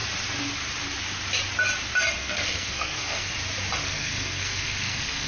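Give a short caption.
Food sizzling as it fries in hot oil in a pan, stirred with a spatula.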